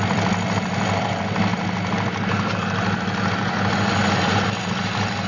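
A small metal lathe runs with a steady hum while a cutter turning in its chuck machines the face of a rough cast aluminium bracket clamped on the carriage. The cut is fed by hand to bring the face level.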